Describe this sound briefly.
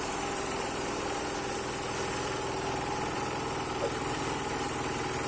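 D-Veron husk and corncob grinding mill running steadily while corncobs and rice husk are fed into its hopper.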